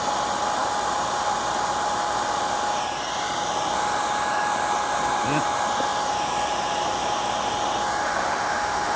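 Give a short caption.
Handheld hair dryer running steadily: a loud, even rush of air with a constant whine over it.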